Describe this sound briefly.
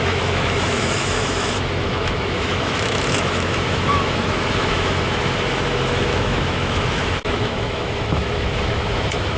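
Boat engine running steadily at trolling speed, with water rushing past the hull and wind on the microphone; a few brief stretches of hissing spray.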